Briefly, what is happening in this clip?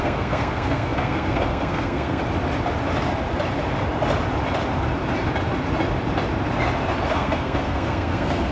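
A freight train's cars rolling steadily past, a continuous rumble of wheels on rail.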